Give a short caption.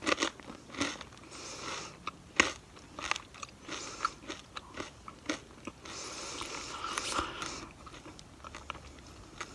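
Close-miked eating: crunchy food being bitten and chewed. Irregular crisp crunches.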